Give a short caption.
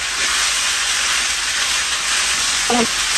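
Rice with mutton, carrots and sultanas sizzling in a hot electric skillet while a spatula stirs it through.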